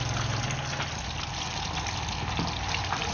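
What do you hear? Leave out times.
Chicken pieces deep-frying in a wok of hot oil: a steady sizzle with dense crackling.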